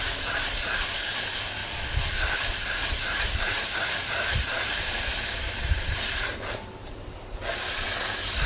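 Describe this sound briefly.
Sandpaper rubbed back and forth on the metal shaft of a standing fan's motor, a steady dry rasping hiss made of quick strokes. It cleans the shaft so that a new bushing slides onto it easily.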